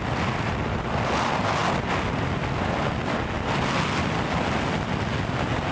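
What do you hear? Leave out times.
Airflow rushing over the onboard camera microphone of a Sky Surfer radio-controlled glider gliding with its motor off.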